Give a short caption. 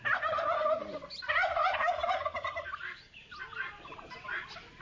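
Domestic turkey toms gobbling.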